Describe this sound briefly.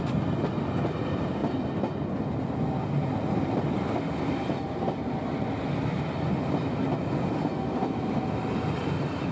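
British Rail Mark 2 passenger coaches rolling past at a station platform, the wheels clattering over rail joints in a steady, loud run of train noise.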